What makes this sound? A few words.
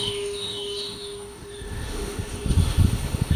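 bell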